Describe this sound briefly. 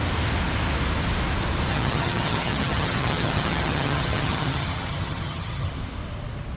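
Shinkansen bullet trains passing through the station at high speed.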